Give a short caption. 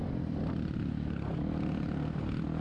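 Yamaha WR155's single-cylinder four-stroke engine running under way on a dirt track.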